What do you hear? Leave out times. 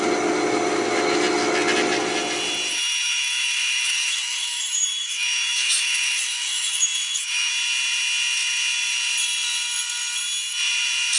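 Thickness planer running while maple-and-cherry boards are fed through it, a loud, steady machine noise.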